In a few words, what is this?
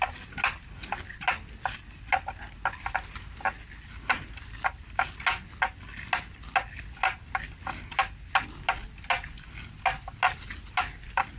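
water buffalo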